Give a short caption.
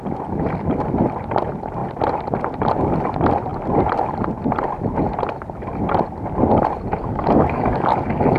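Hurried footsteps on a dirt path with gear jostling, picked up by an action camera worn on the body: a dense run of irregular knocks and rustles.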